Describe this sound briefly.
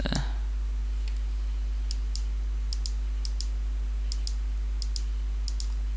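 Sparse, scattered clicks of a computer mouse over a steady low electrical hum.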